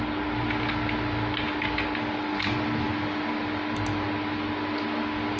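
A run of computer keyboard and mouse clicks, quick taps between about a half and two and a half seconds in and two fainter ones later, over a steady hum.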